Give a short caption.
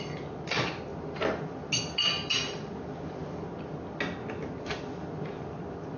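Plastic Duplo bricks clicking and knocking against each other and on a wooden tabletop as a toddler handles a Duplo truck, in irregular clacks throughout.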